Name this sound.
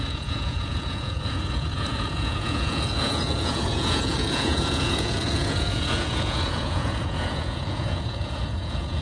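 RC car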